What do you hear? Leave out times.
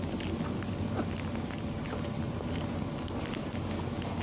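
Newborn Maltese puppies stirring: many small scattered clicks, rustles and faint squeaks over a low steady hum.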